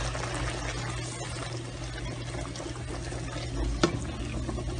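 A plastic spoon stirring sliced sausage through simmering tomato sauce in a skillet: faint wet stirring and bubbling, with a light tap of the spoon about four seconds in.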